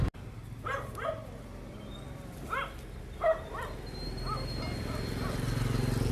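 A dog barking repeatedly, about eight short barks spread through, over a low steady hum. At the very start, motorcycle road noise cuts off abruptly.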